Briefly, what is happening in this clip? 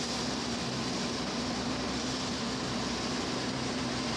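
LCAC military hovercraft running on the quay.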